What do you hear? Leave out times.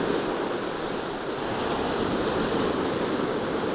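Steady rushing of sea waves washing onto the shore, with wind.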